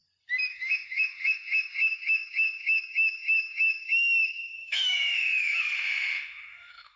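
Eagle calls: a rapid series of high, piping notes, about three a second, then a long harsh scream that falls in pitch, with a second falling scream starting near the end.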